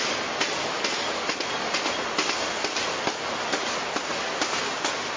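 Corrugated carton box-making machine running, a steady mechanical clatter with a sharp knock about twice a second; it cuts off suddenly near the end.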